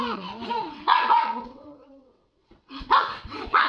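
Small white dog barking, with two sharp barks close together near the end.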